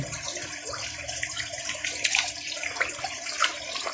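Water running and splashing steadily into a fish pond, with a few sharper splashes every second or so.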